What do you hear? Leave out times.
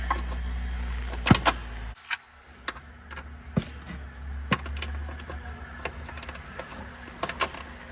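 Ratchet on a long extension clicking in short runs, with light metal clinks, as the 14 mm upper rear strut-mount bolts are loosened.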